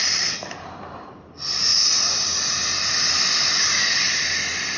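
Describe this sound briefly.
Air blown hard through a plastic drinking straw into crunchy bead slime.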